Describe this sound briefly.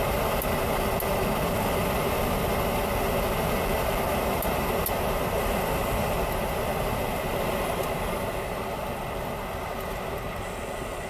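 Patrol car driving, heard from inside the cabin.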